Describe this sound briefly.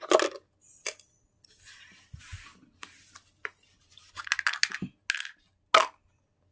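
Irregular rustling, clicks and knocks from stuffed toys and small objects being handled and moved about, coming in scattered clusters.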